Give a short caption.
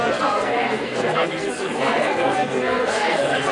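Chatter of many overlapping conversations: a roomful of people talking at once in small groups, no single voice standing out.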